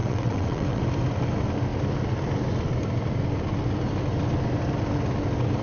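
Tour bus engine and road noise heard from inside the cabin while driving: a steady low rumble with a faint steady hum over it.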